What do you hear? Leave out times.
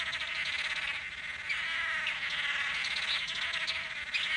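A group of male Chiroxiphia manakins calling continuously during their cooperative cartwheel display: a dense chorus of buzzy, nasal calls repeated in overlapping runs.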